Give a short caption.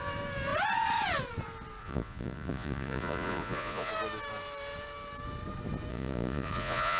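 Small multirotor drone's electric motors and three-blade propellers whining in flight, the pitch wavering with the throttle.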